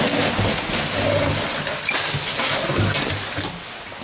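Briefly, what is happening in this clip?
Hands rummaging through a cardboard shipping carton: crackling plastic wrapping, rustling foam packing peanuts and cardboard being handled.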